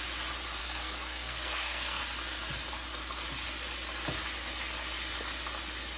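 Pork chops frying in hot oil in a skillet: a steady sizzle, with a few light clicks of a utensil against the pan about three to four seconds in.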